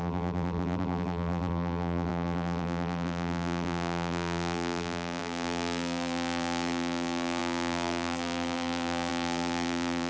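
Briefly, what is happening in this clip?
Kawasaki ER-5's parallel-twin engine riding along, with wind noise over the microphone.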